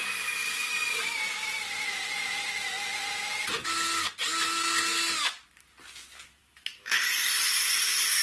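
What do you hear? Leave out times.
An angle grinder cutting and grinding the steel spindle of an old wheel-bearing hub. It runs in long loud stretches, its pitch dipping and rising as the disc is loaded.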